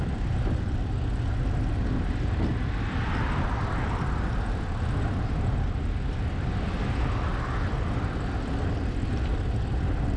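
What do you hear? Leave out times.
Steady low wind rumble and road noise on a GoPro Hero9's microphone while riding a bicycle.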